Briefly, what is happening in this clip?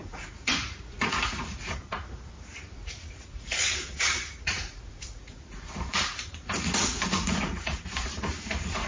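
Soft sounds of gift wrapping: wrapping paper rustling and crinkling in irregular bursts, with sharp taps and clicks between quieter stretches. A faint low hum sits underneath.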